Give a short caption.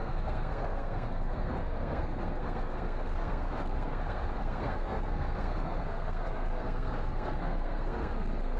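Loud, steady rush of airflow buffeting the microphone of a hang glider in flight, with no engine note or other distinct sound in it.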